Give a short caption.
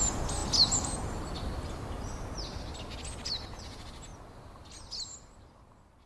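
Birds chirping in short, high, downward-sweeping calls over a steady outdoor rumble.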